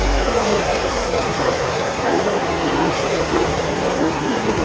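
Propeller engine of a jump plane running steadily, an even hiss with a low hum under it.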